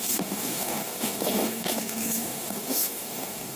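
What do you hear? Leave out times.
Knitting needles clicking and scraping together as stitches are worked, with soft rustling of the yarn; a few sharp clicks.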